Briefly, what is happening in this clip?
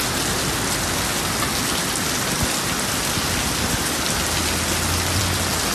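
Heavy rain falling steadily on wet pavement and road.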